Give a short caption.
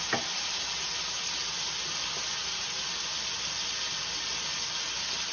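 Kitchen tap running steadily into a stainless steel sink.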